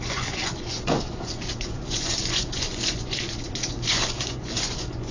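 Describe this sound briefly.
Crinkling and tearing of the clear plastic wrapper on a trading card pack as it is pulled open by hand.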